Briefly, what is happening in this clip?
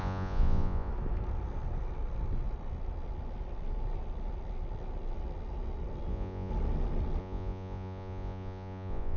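Steady wind rumble on the microphone of a bicycle-mounted camera while riding.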